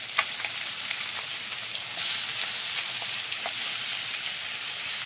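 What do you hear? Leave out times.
Floured filefish pieces and sliced garlic sizzling in hot oil in a nonstick frying pan.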